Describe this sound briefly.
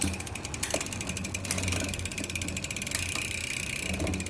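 SRAM rear hub's freehub pawls clicking rapidly and evenly as the rear wheel spins freely.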